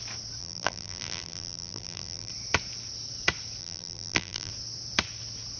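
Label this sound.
machete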